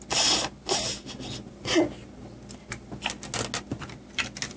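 Rustling and crinkling of a plastic bag with small clicks, in short irregular bursts, with a brief squeak about two seconds in.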